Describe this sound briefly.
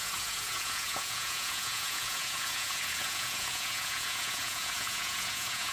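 Onion, garlic and ginger paste sizzling steadily in hot oil in a non-stick pan, just added to be fried.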